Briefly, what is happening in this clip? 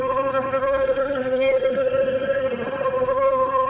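Tibetan singing bowls and gong ringing together as a steady drone of several overlapping metal tones, the notes slowly swelling and fading.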